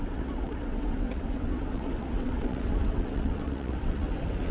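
Steady low rumble and hiss of a bicycle rolling over brick paving, with wind across the microphone.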